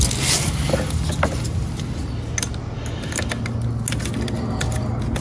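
Light clicks and rattles of an Ethernet cable being handled and plugged into the admin port of a satellite terminal, with a sharper click about four seconds in, over a steady low hum.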